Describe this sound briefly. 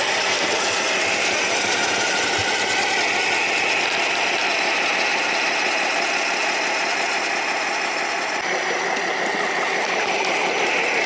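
Four brushed electric motors and two transmissions of a 1/14-scale RC tracked semi truck whining, the pitch rising and falling with the throttle, with a rapid clatter from the rubber tracks over a steady hiss.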